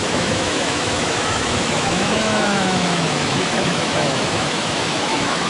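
Waterfall rushing steadily: an even, unbroken hiss of falling water at a constant level, with a faint voice briefly about one and a half seconds in.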